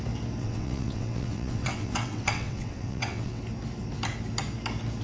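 Metal spoon clinking against a bowl while eating: a run of short, sharp clinks, most of them from about one and a half seconds in to near the end, over a steady low hum.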